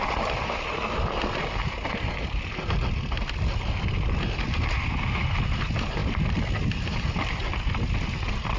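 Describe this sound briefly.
YT Capra enduro mountain bike riding fast down a rocky gravel trail: tyres crunching over loose stones and the bike rattling over bumps in a dense run of small clicks. Wind rumbles on the camera's microphone.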